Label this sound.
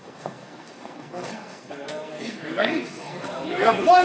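crowd chatter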